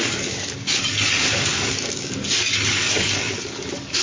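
Automatic popcorn packaging machine running, with a continuous crisp rattle of popcorn. A sharper, louder burst comes twice, about every second and a half to two seconds, in step with the machine's cycle.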